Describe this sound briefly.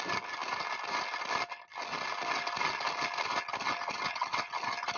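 Rusty mechanism of a mid-century hand-crank pencil sharpener scraping and grinding as it is turned, dense and gritty.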